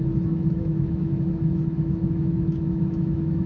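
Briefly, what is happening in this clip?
Cabin noise of an Airbus A320-214 taxiing, heard inside the cabin by the wing: its CFM56-5B engines at idle give a steady low rumble with a constant hum.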